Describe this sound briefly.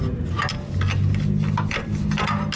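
Hand ratchet wrench clicking in short, irregular runs of sharp clicks as an engine mount bolt is worked, over a steady low hum.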